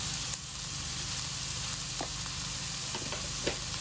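Diced tomato, onion and garlic sizzling steadily in hot oil in a nonstick wok, with a few light clicks in the second half.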